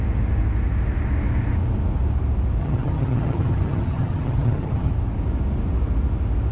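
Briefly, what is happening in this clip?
Breezer B600's Rotax 912 engine and propeller droning steadily, heard inside the light aircraft's cockpit along with wind noise.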